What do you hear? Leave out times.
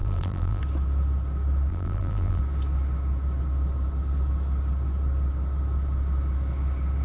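Porsche flat-six engine idling steadily, heard from inside the cabin.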